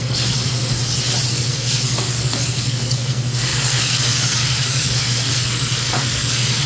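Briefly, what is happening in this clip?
Garlic and chili paste sizzling in a wok over a gas burner while a ladle stirs.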